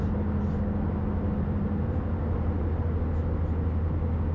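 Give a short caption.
Steady cabin drone inside an Airbus A319 airliner.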